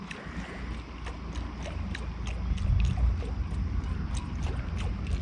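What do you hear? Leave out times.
Baitcasting reel and rod being worked to retrieve a walk-the-dog topwater lure.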